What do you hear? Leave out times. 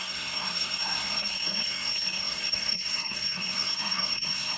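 Small pipe-crawling robot's electric drive motors whirring steadily, with a thin high whine over a low hum.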